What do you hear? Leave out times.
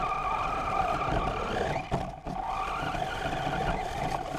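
RC truck's motor and drivetrain whining as it drives over grass, the pitch rising and falling with throttle over a rough rumble from the ground.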